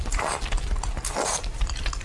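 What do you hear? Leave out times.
Close-miked eating sounds: noodles and broth slurped from a spoon, with wet chewing and mouth smacks in between. Several longer slurps stand out among the shorter sounds, over a steady low hum.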